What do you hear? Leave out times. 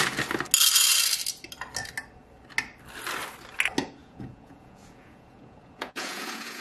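Coffee beans clattering and rattling in the hopper of a Shardor electric coffee grinder, in a run of sharp clicks and pours with two longer rushes.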